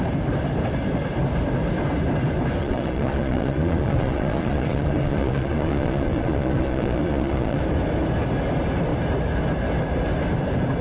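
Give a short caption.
Freight train of open mineral hopper wagons rolling past close by: a steady rumble of wheels on rail with a continuous clickety-clack over rail joints and points.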